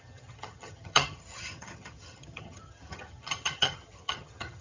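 Wrench tightening a wideband O2 sensor into the exhaust downpipe: scattered metallic clicks and clinks, a few of them sharp, the loudest near the end.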